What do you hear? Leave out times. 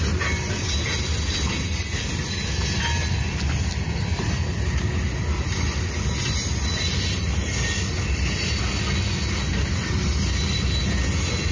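Freight cars rolling steadily past on the rails: a continuous rumble of wheels on track with some high wheel squeal.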